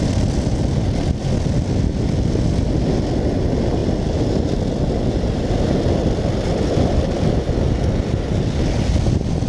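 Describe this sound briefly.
Steady, heavy wind rush and road rumble on the microphone of a handlebar camera on a speed trike running fast downhill on asphalt.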